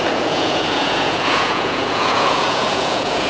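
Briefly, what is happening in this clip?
Steady noisy ambience of a large hall, heard through an old camcorder's microphone, with indistinct voices and a few short louder bursts.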